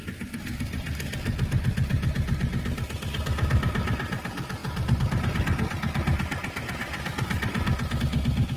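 A fishing boat's engine running steadily, a low, fast, even throb.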